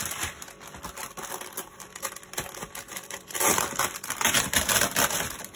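Clear plastic bags of diamond painting drills crinkling and rustling in the hands, with many small crackly clicks; louder from about three seconds in.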